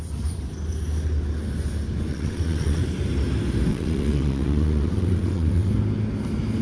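Low rumble of road traffic, growing slowly louder, with a steady engine hum coming in about five and a half seconds in.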